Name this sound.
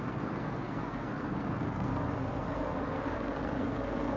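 diesel locomotive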